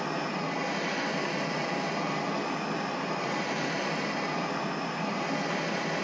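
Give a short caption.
Gas torch flame hissing steadily as it heats a seized trailer hub so the metal expands and the spindle comes free.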